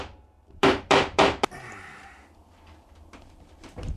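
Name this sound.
mallet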